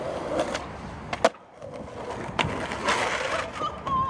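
Skateboard wheels rolling on concrete, then a sharp clack of the board about a second in and another about a second later, followed by more rolling.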